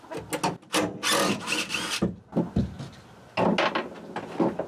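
Wooden knocks and clatter as a 2x4 brace and a cordless drill are handled against plywood, with a rasping stretch of a second or so about half a second in.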